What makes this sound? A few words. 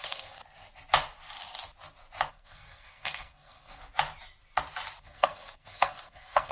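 knife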